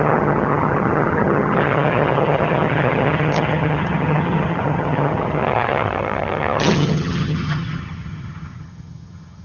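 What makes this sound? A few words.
jet aircraft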